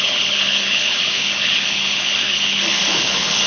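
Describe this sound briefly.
SCMI Olimpic K 800 edgebander running with a steady whine and hiss while it edge-bands a panel.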